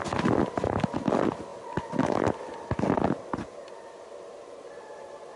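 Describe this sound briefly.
Russian hounds giving tongue faintly in the distance while running a hare.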